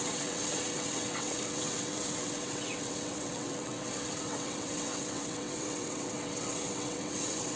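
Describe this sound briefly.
Spice paste of onion, garlic, turmeric and chilli sizzling in hot oil in a kadai while a wooden spatula stirs it, being fried until the oil separates.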